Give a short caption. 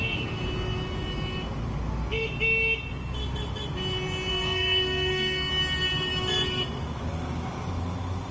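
Motorcycle and car engines running in a steady low rumble as a group of motorcycles rides slowly past.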